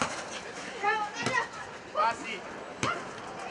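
Children's voices calling and shouting across a football pitch, with three sharp thuds of a football being kicked, about a second apart.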